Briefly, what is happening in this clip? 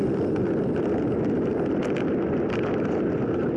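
Mountain bike descending a dirt singletrack: steady wind rush on the microphone and tyre rumble, with rattling knocks over bumps and a higher whirring that comes and goes.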